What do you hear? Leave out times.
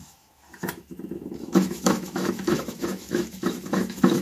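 A nut driver turning the centre nut of a ringer bell gong on the metal base plate of a 1920s Siemens crank telephone, unscrewing it.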